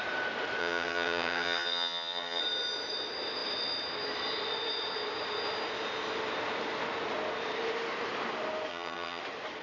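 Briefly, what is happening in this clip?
Freight cars rounding a curve on a steep mountain grade, their steel wheels squealing against the rail in long, shifting high tones over the rolling noise of the train.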